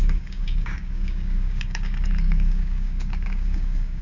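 Small irregular clicks and rattles of a plastic solar-light panel being handled and turned over while she feels for its on/off switch, over a steady low rumble.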